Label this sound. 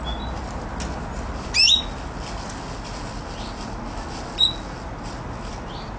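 plastic rustling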